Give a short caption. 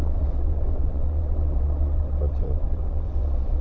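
Car driving slowly over a rough, unpaved lane, heard from inside the cabin: a steady, deep rumble of engine and tyres.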